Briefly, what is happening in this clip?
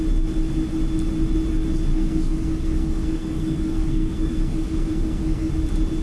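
Cabin noise of a jet airliner taxiing, heard from a window seat: the engines running steadily at taxi power as a low rumble with a constant hum and a faint high whine.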